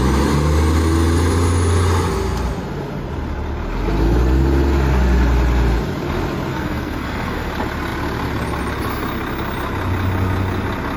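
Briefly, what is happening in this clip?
Labrie Expert garbage truck idling with a few sharp clanks.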